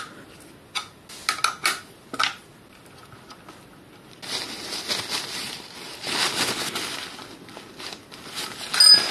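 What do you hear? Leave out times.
Hands working with bicycle brake parts and tools: a run of small sharp clicks and taps.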